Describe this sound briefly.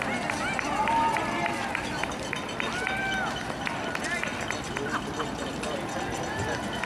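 Footsteps of many marathon runners on the road, mixed with roadside spectators' voices calling out as the runners pass.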